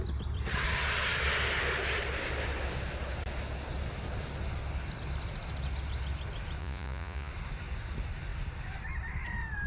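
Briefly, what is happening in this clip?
Water running from a hose nozzle into a plastic bucket.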